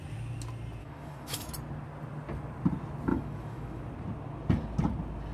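A few light knocks and clunks as a two-piece mesh alloy wheel is pushed onto a car's rear hub and shifted on the studs for a test fit, over a steady low hum.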